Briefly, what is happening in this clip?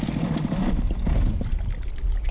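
Scale RC trail trucks driving through shallow icy water: electric motors and drivetrains whining in uneven spurts as the tyres churn and splash, over low wind rumble on the microphone.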